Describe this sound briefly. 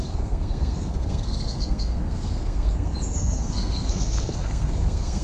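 Small birds chirping and singing in woodland over a faint steady low background noise.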